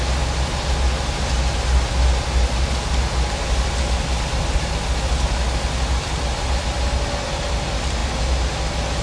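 Steady low rumble of a semi truck's diesel engine and road noise at highway speed, heard inside the cab.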